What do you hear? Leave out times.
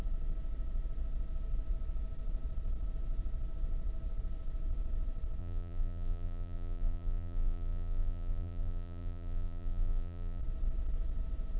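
Helicopter in level flight heard from inside the cabin: a loud, steady low rumble of rotor and engine with a constant high whine over it.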